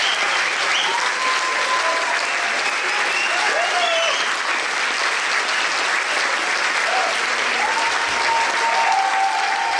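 Audience applauding steadily, with scattered shouts and whoops rising over the clapping.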